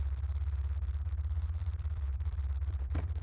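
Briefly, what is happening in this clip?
Arctic Cat ATV engine running steadily at low revs, heard close up from the quad itself.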